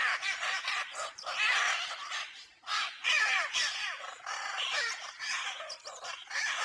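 Macaw squawking: a continuous run of harsh, raspy calls, with a short break about two and a half seconds in.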